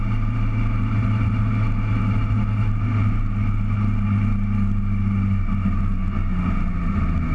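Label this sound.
motorcycle engine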